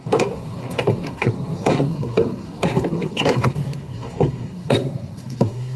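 Hammer blows on a dented car rear quarter panel as the sheet metal is knocked back into shape: sharp metallic knocks at an uneven pace, roughly two a second.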